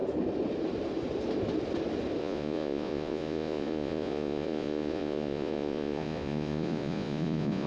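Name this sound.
diesel locomotive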